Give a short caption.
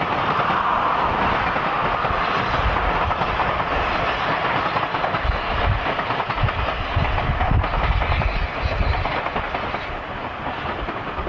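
Caledonian Railway 439 Class 0-4-4T steam tank locomotive with two coaches running past on the line.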